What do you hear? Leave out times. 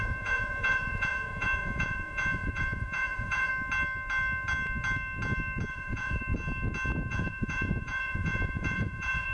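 Distant approaching freight train.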